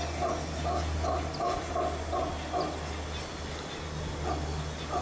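Brown howler monkey calling in a rhythmic series of short, grunt-like pulses, about two or three a second. The pulses pause about halfway and then resume. A steady low hum runs underneath.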